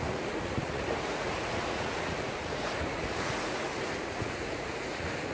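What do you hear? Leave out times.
Choppy sea surf washing and backwashing against a rocky shore, with wind buffeting the microphone.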